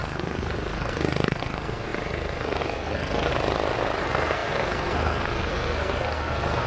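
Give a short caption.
Airbus Helicopters EC135 P2 (H135), a twin-turbine helicopter with a Fenestron tail rotor, hovering low and air-taxiing: continuous rotor and turbine noise with a steady whine.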